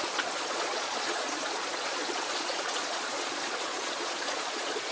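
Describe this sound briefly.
A small rocky creek running steadily over stones, a continuous rush and trickle of water.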